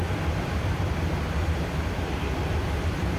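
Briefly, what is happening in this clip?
Toronto Rocket subway train (Bombardier-built) running at speed through a tunnel, heard from inside the car: a steady, loud rumble of wheels on rail.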